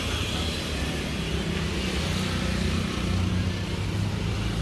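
Street traffic: a motor vehicle engine running nearby with a steady low hum that swells a little past the middle.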